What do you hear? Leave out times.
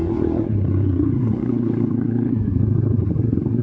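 Sur-Ron electric dirt bike being ridden over a bumpy dirt trail: the motor's whine rises and falls with speed, over the clatter and rattle of the bike on rough ground.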